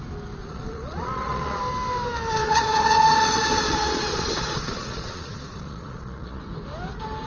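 Align 520MX brushless outrunner motor of an RC mono racing boat whining at speed. Its pitch climbs steeply about a second in, and it is loudest and hissiest around three seconds in before fading. The whine climbs again near the end.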